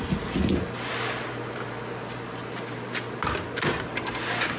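Motorcycle roller chain clinking as it is carried and set down on a toolbox: a soft knock near the start, then two sharp metallic clinks about three and a half seconds in, with a few lighter clicks after.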